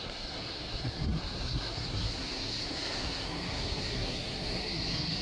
Sound effects > Vehicles
tampere bus4
bus, vehicle